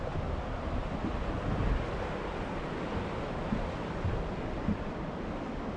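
Steady rush of a river in the gorge beneath a wooden footbridge, with wind buffeting the microphone. A couple of soft knocks come about three and a half and four and a half seconds in.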